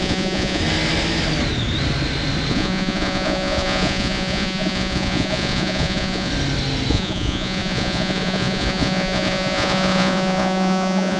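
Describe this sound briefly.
Triumph Daytona 675's three-cylinder engine under way, its pitch climbing under acceleration and dropping back several times as it changes gear or rolls off.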